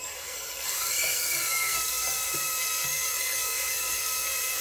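Electric drill spinning the oil pump of a Suzuki GSX-R 1000 engine through a length of silicon bronze welding wire to prime it. It is a whine that rises in pitch over the first second, holds steady, and stops just before the end, while the pump builds about 60 pounds of oil pressure.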